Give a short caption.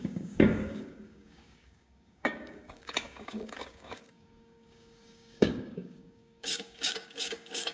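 Metal clinks, taps and knocks of hand tools and parts as an aluminium bell-housing adapter is unbolted and handled.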